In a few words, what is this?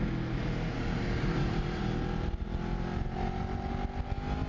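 motorcycle engine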